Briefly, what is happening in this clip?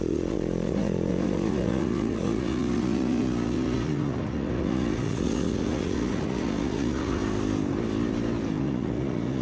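Yamaha 250 off-road dirt bike engine under race load, its revs rising and falling over and over as the throttle is worked through tight woods turns.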